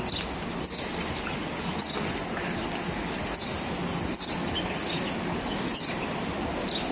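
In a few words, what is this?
bird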